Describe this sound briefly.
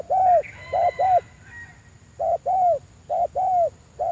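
Spotted dove (terkukur) calling.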